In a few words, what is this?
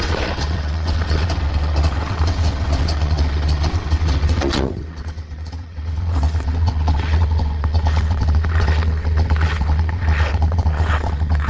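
car engine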